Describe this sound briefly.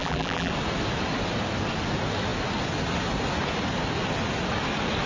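Tsunami floodwater surging inland with debris: a loud, steady rushing noise that does not let up.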